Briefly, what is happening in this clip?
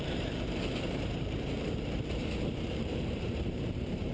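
Go-kart engine heard from on board, running continuously under racing load. Its pitch falls and rises as the kart slows for corners and speeds up again.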